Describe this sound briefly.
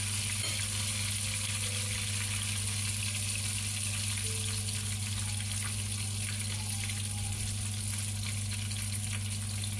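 Potato-corn cheese dumplings sizzling steadily in hot oil in a small frying pan.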